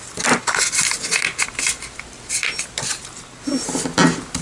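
A sheet of origami paper being folded by hand and its crease pressed down: a series of short, sharp paper crackles and rustles.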